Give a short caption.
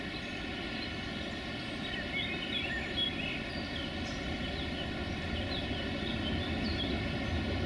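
Electroputere LDE2100 (060-DA) diesel-electric locomotive hauling a freight train, approaching: a low rumble that grows steadily louder throughout.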